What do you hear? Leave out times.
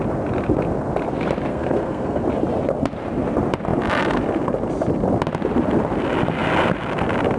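Many fireworks and firecrackers going off in the distance all at once: a steady crackling din broken by frequent sharp bangs. There are a few brief hissing bursts.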